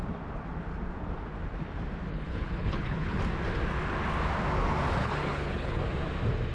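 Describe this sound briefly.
Road traffic heard from a moving bicycle.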